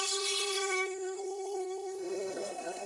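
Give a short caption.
Steady high whine of an 800 W spindle motor on a two-head mini CNC router while its bit mills wood.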